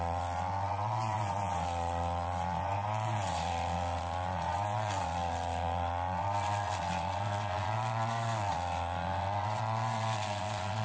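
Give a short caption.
RYU backpack brush cutter engine running at high speed while its blade cuts tall, thick grass.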